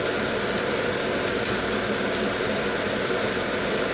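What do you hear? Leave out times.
Water heating in a covered stainless steel pot on an electric hob: a steady low hiss and rumble, with two sharp ticks from the pot.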